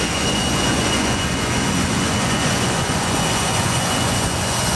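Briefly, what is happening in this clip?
Bombardier CRJ-200's twin rear-mounted General Electric CF34 turbofans at takeoff power during its takeoff roll.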